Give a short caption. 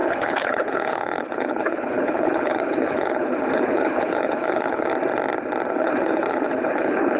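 Steady rolling and street noise picked up by a camera moving along a road, with scattered clicks and knocks.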